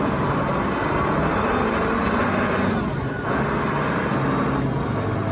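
Large Caterpillar forklift's engine running as the truck drives and turns, a steady engine note that dips briefly about halfway through.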